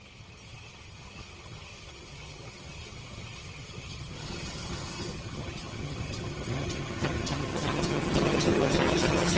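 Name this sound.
steam train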